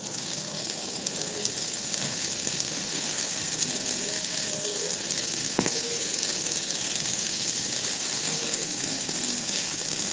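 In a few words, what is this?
electrical arcing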